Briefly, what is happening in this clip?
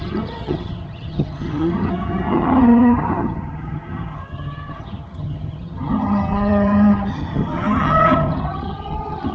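Several cattle mooing and bawling, their calls overlapping.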